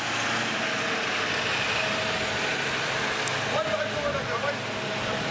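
Steady motor hum, with a few brief distant voices at the start and again about three and a half seconds in.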